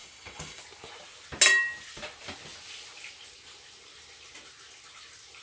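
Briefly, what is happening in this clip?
Small knocks of kitchen handling.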